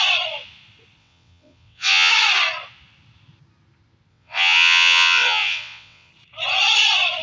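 Elephant trumpeting, a recorded call played four times about two seconds apart, each blast rising then falling in pitch.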